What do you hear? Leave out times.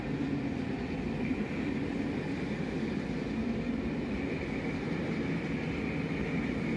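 A long train of passenger coaches rolling past at speed, a steady rumble and rattle of wheels on the rails.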